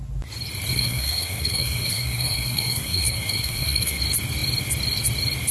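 Crickets chirping in a steady, pulsing trill of about three pulses a second, starting about half a second in over a low hum: the stock "crickets" effect for an awkward silence.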